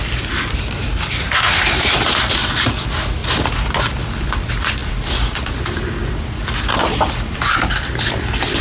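Pages of an album's photobook being opened and turned by hand: faint paper rustles and soft ticks, with a cluster of page-turn sounds about a second in and another near the end.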